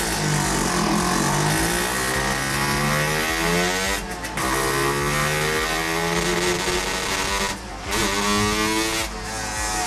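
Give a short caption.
Yamaha RXZ two-stroke single-cylinder motorcycle engine revving hard under load on a chassis dyno, its pitch climbing again and again as it is run up through the gears. Several brief sudden dips come at the shifts or throttle lifts.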